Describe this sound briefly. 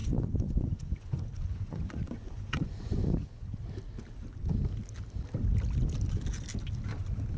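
Wind rumbling on the microphone over choppy sea, with water slapping against a plastic kayak hull. Scattered small knocks and clicks throughout.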